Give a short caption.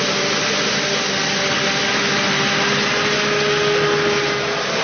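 Claas Jaguar 970 forage harvester chopping standing corn, its engine and chopping drive running steadily under load with a held whine, and a tractor running alongside with the silage wagon.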